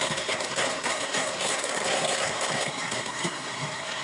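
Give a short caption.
KitchenAid electric hand mixer running steadily at a raised speed, its beaters whirring through wet cake batter in a glass bowl.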